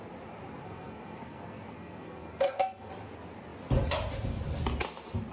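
Tea pan and cup clinking and clattering as tea is poured: a sharp ringing clink about two and a half seconds in, a loud clatter lasting about a second a little later, and another short clink near the end.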